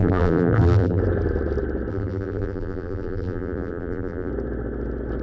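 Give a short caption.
Dashcam sound of a car driving on a highway.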